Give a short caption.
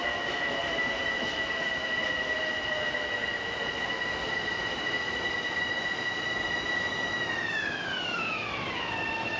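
LIRR M7 electric multiple-unit train arriving and braking.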